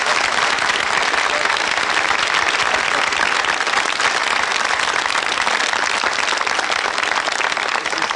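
Studio audience applauding: many people clapping steadily together.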